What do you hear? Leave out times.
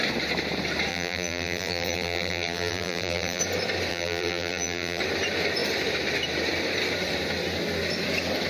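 Crawler bulldozer working: a steady diesel engine with the high squeal and clatter of its steel tracks.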